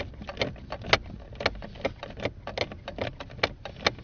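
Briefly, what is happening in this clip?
Irregular small metallic clicks and clinks as the two 12 mm nuts are run onto the mounting studs of a replacement drive-by-wire accelerator pedal assembly and snugged up.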